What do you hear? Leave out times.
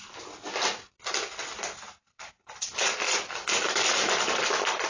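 Small objects being handled and rustled by hand: scattered clicks and clatter.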